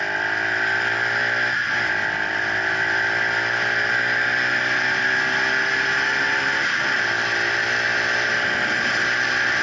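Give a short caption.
Romet CRS 50/80 small motorcycle engine under way.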